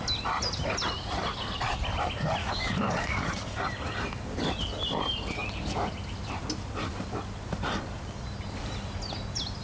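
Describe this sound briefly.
Two Central Asian Shepherd dogs play-wrestling.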